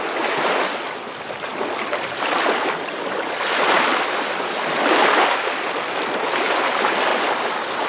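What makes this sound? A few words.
ocean waves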